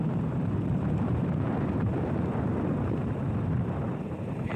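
Wind buffeting a phone's microphone: a loud, steady low rumble.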